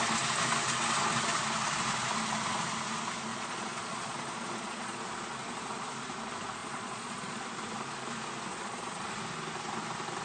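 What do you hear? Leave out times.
Wanner 20.20 slow-speed plastic grinder, with a 4 kW motor and reduction gear, chopping clear polystyrene CD cases: a loud, dense crunching of plastic being cut over the steady hum of the drive.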